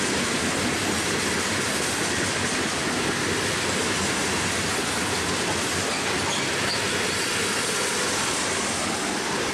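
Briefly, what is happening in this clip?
Freight train of hopper cars rolling past close by: a steady rush and rumble of steel wheels on rail.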